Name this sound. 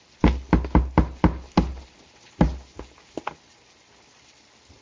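plastic tub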